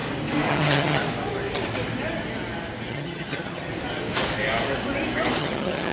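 Indistinct voices of people in a large hall over a steady low hum, as an ATL SkyTrain automated people-mover train pulls in behind the platform's glass screen doors.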